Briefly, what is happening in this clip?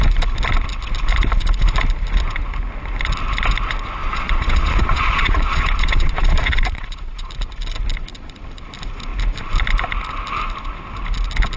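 Mountain bike rolling fast down a dirt trail: tyres on dirt and gravel, with the bike rattling and clattering over rough ground and wind buffeting the microphone.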